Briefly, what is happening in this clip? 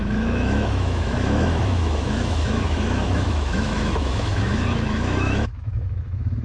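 ATV engine running.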